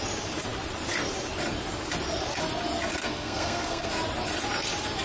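Screwdriver and fingers working the rear screw of a desktop PC case's side panel loose, with scattered small metallic clicks and ticks.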